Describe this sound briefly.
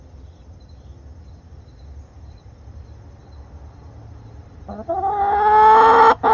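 Backyard chicken calling.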